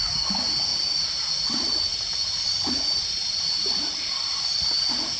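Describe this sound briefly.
River water flowing steadily at night, with an insect's high, pulsing trill running through it and faint, scattered falling calls.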